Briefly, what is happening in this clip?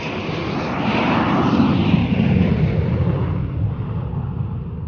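Jet airliner's engines at takeoff power going past.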